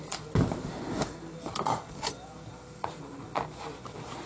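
A round metal tin set down on a cutting mat and opened, then a small metal nameplate taken out of it: a low thump about half a second in, a sharp click near the middle, and a few lighter clicks after.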